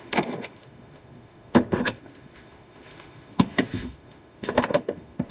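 Scattered, irregularly spaced sharp clicks and light clinks of a small metal roller-shade mounting bracket and a cordless drill being handled and positioned under a cabinet; the drill motor is not run.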